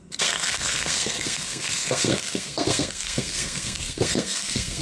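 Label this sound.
wok stir-fry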